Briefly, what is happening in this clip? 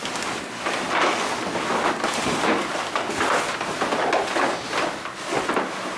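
Footsteps on a wooden floor.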